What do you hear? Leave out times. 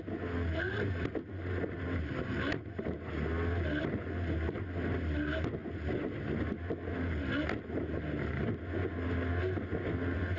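Racing outboard engine on a powerboat running steadily at high revs, under a constant rush of spray and water, with frequent irregular thumps as the hull strikes the waves.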